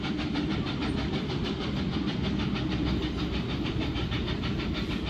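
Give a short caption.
NSW 59 class 2-8-2 steam locomotive 5917 working a train, its running heard as a loud, rapid, regular beat.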